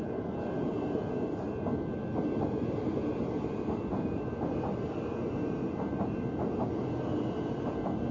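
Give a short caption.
Melbourne Metro electric suburban trains running through a station, with steady rail and wheel noise and the clatter of wheels over the track.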